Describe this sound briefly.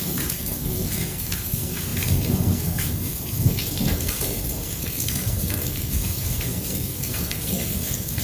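Heavy thunderstorm rain falling steadily.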